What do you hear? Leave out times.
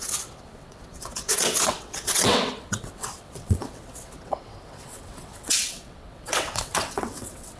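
Cardboard box being opened by hand: a string of short scrapes, rips and rustles at uneven intervals.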